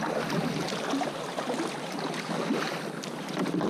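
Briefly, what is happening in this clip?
Sea water splashing and lapping against a plastic sit-on-top kayak as it is paddled along, with irregular small splashes from the paddle blade and the bow wash.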